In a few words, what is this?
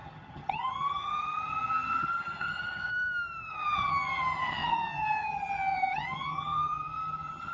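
siren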